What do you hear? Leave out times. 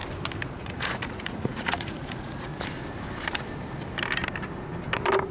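Irregular clicks, scrapes and rustles from handheld movement around a parked pickup, over a steady background of street traffic.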